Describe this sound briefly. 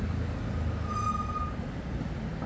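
Road traffic: the steady low rumble of passing cars and motorcycles.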